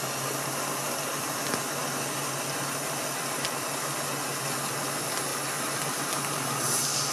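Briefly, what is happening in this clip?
A 1950s Mars lathe running under its braked DC motor, with a steady hum and whine from the motor and gearing.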